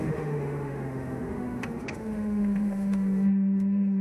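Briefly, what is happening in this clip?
Ferrari 458 Speciale's V8 engine heard from inside the cabin, revving up and dropping back again and again as the car accelerates and changes gear.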